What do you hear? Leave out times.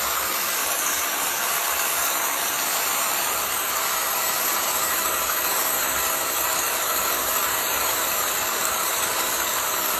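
Electric drill with a masonry bit boring steadily into a concrete wall.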